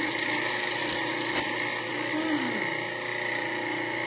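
Cuisinart Pro Classic food processor running steadily, its motor and blade grinding a heavily loaded bowl of raw cauliflower, parsnip and almonds.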